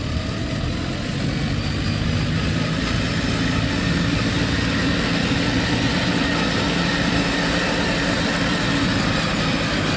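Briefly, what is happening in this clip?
Engine of a farmer-built straw-gathering machine, converted from an old harvester, running steadily.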